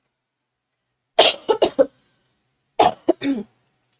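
A person coughing: two short fits, the first of about four coughs about one and a half seconds in, the second of about three coughs around three seconds in.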